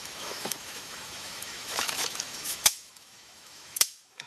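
A few sharp cracks of dry sticks at a small campfire, the loudest almost three seconds in and another about a second later, over a steady background hiss that drops away about three seconds in.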